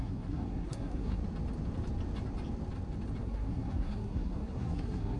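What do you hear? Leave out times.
Steady, loud low rumble inside the cabin of an Airbus A380 rolling out on the runway after touchdown: engine and wheel noise together.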